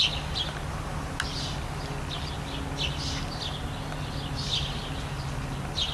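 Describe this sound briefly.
Small songbirds chirping on and off.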